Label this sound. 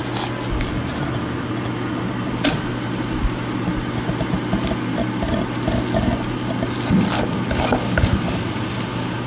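parchment paper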